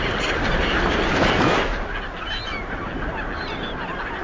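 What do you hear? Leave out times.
Surf washing onto a sandy beach in repeated swells.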